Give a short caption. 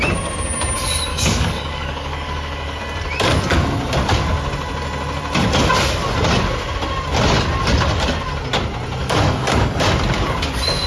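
Heil automated side-loader recycling truck's diesel engine running while its hydraulic arm grabs a recycling cart and tips it, with a run of loud bangs and clatter as the cart is shaken out into the hopper.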